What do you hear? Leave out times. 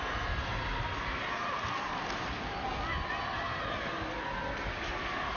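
Soccer stadium crowd noise, a steady murmur of the crowd with scattered distant voices and shouts.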